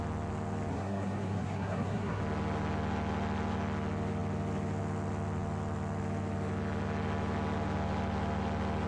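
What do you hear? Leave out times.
Paramotor engine and propeller running steadily in flight, a constant drone with a higher hiss that swells and fades several times.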